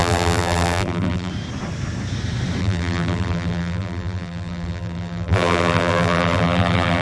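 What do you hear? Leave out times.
Airliner engine noise during takeoff, a steady loud rush.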